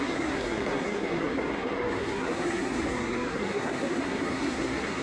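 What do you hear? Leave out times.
Freight train of flat wagons loaded with pipes rolling steadily past on the rails, a continuous even rumble of wagon wheels on track.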